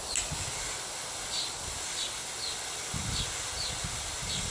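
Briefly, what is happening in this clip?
Butane torch lighter lighting a cigar.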